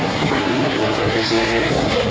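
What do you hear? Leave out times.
Several Chevrolet Corvette V8 engines running as the cars creep along in a queue: a steady mixed engine noise with a few faint held engine tones.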